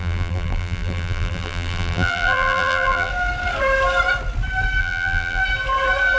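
Bicycle disc brakes squealing: shrill sustained tones that start about one and a half seconds in and jump between pitches as the brake is dragged on the descent, over steady low wind and tyre rumble.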